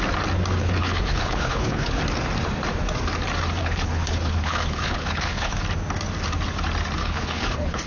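A spoon stirring thick flour batter in a stainless steel bowl, with irregular clicks and scrapes of the spoon against the metal bowl, over a steady low hum.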